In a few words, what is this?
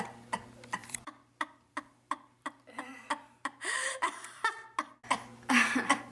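laughter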